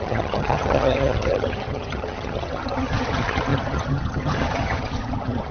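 Choppy seawater sloshing against a kayak hull in the wind, with the steady whine of a small electric outboard motor that drops to a lower pitch about a third of the way in.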